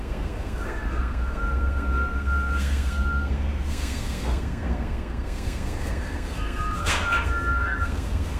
water drain action at Santralistanbul campus
playing a water drain during the new maps of time workshop